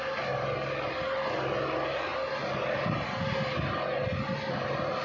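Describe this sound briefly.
Farm tractor's diesel engine running under load while stuck in soft mud.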